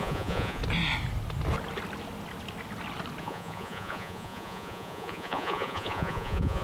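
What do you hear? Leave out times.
A canoe being paddled: wooden paddle strokes in the water.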